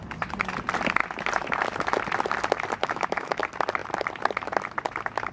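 Audience applauding: a small crowd's clapping, with separate claps standing out, swells about half a second in and thins out near the end.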